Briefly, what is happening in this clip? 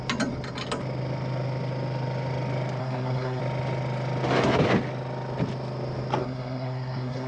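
Steady low hum of a boat motor.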